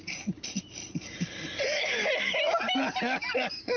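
People laughing in short, quick bursts, with a breathy, wheezing stretch of laughter about halfway through.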